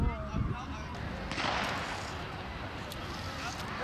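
Bystanders' voices over steady outdoor background noise, with a short burst of hiss about one and a half seconds in.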